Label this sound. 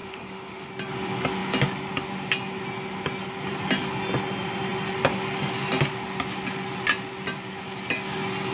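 spoon stirring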